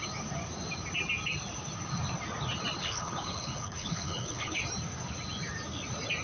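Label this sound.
insects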